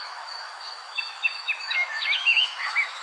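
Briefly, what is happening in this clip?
Many songbirds chirping and singing in quick, overlapping phrases, over a steady high-pitched tone and a soft hiss.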